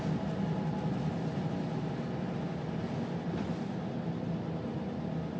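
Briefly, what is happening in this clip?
Scania diesel engine and drivetrain of a Wright Solar single-deck bus heard from inside the passenger saloon while it drives.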